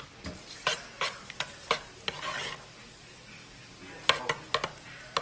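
Metal spoon stirring a thick cheese sauce in a pot, with frequent sharp clicks and scrapes of the spoon against the pot. The sound cuts off abruptly near the end.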